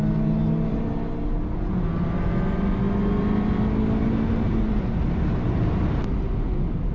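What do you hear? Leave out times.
Honda Civic Type R FK8's 2.0-litre turbocharged four-cylinder engine at full throttle on a race track, heard from inside the cabin.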